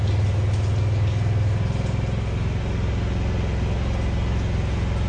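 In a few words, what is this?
scooter engine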